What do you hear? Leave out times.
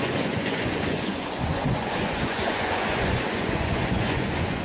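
Sea waves washing against a rocky shore, with wind on the microphone.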